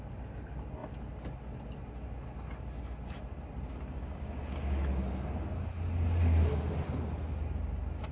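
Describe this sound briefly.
A truck's diesel engine running steadily in a slow downhill crawl, heard from inside the cab, with road noise.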